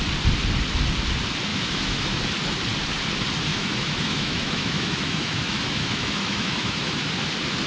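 Steady outdoor hiss with irregular low rumbling, heaviest in the first second or so: wind buffeting the microphone.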